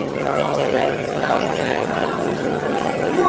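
Several people talking at once in a low, overlapping chatter. Near the end a held, sung voice starts.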